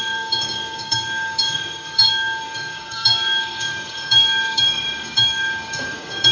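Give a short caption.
Mechanical warning bell of an AŽD 71 level-crossing signal ringing continuously in rapid even strokes, a sign that a train is approaching.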